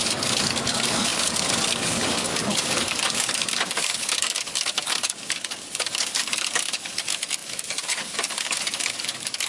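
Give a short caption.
Hail pelting a car's roof and windshield, heard from inside the cabin as a dense, fast patter of hard clicks.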